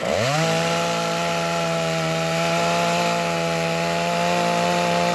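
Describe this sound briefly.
Large chainsaw mounted in a chainsaw mill running at high revs.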